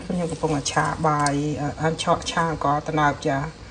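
Speech: a woman talking continuously.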